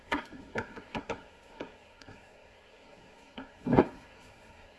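Light clicks and taps of fingers and small metal parts against the cast-iron case of a Volvo M40 gearbox, several in the first two and a half seconds, then one louder knock about four seconds in.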